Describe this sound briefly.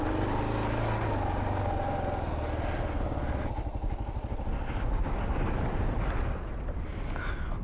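Kawasaki KLR 650's single-cylinder engine running as the dual-sport motorcycle rides a dirt trail.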